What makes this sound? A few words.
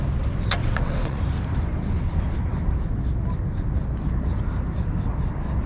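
fishing reel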